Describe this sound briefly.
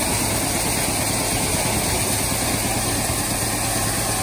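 John Deere B tractor's two-cylinder engine running steadily while a grain auger carries corn up into a semi trailer.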